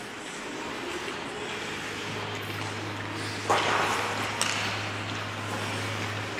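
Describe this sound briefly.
Ice hockey game sound at the rink: a steady wash of skates scraping on the ice.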